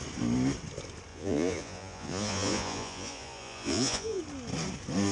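Enduro dirt bike engines revving in repeated short bursts, the pitch rising and falling about once a second, as a rider works the throttle climbing a steep dirt slope, with other bikes running in the background.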